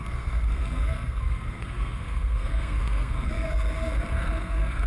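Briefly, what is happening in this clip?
Wind buffeting the microphone of a camera moving fast down a ski slope, a heavy low rumble, with the hiss of sliding over packed snow that swells a couple of times.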